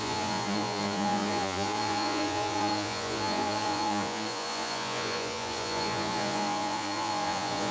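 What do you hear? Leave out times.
Bagless upright vacuum cleaner running steadily as it is pushed back and forth over a bare hardwood floor, with a constant motor hum and a thin high whine.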